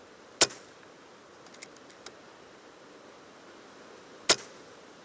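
Two shots from an FX DRS Pro PCP air rifle, each a single sharp report, about four seconds apart, with two faint clicks between them. Steady wind noise lies underneath.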